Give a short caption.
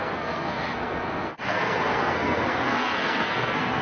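Diesel locomotives running in a rail yard, a steady low engine drone, broken by a few abrupt cuts.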